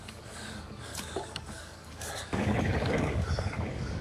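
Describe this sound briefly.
Devinci Atlas carbon mountain bike rolling fast down a dirt singletrack.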